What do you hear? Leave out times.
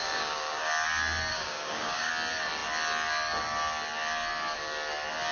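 Electric pet clippers running with a steady buzz, dipping slightly in pitch now and then as the blade works through a Persian cat's thick, matted coat.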